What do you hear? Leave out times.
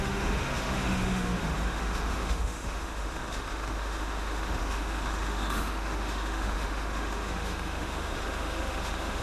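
Steady engine-like running, loud and even, with a rough knocking texture.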